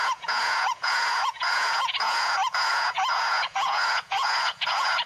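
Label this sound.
waterhen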